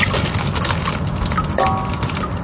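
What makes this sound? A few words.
pouring liquid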